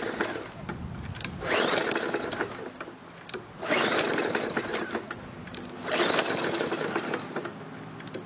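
Walk-behind lawn mower's small four-stroke engine being pull-started over and over, about four pulls roughly two seconds apart. Each pull is a rising whir from the recoil starter followed by a second or two of rapid firing that dies away. The engine nearly catches but won't keep running after dish soap was run through it as oil, and the owner suspects a fouled spark plug.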